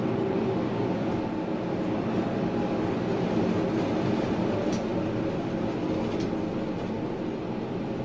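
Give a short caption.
Tram running along its track, heard from inside the front of the car.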